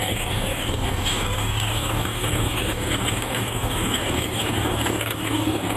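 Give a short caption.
Small diesel shunting locomotive's engine running steadily at close range, a low, even engine note.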